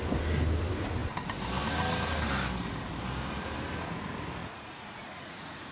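Car engine running, heard from inside the cabin, with a steady low hum. The hum drops away about four and a half seconds in.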